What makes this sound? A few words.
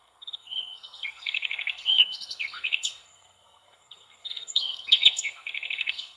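songbird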